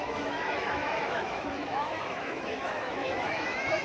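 Crowd chatter: many people talking at once, a steady babble of voices.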